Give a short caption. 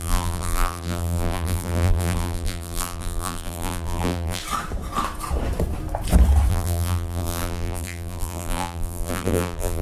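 Freezer frost being scraped off a frosted wire rack with the fingers and crunched between the teeth: a dense, unbroken stream of crisp crackles and scrapes.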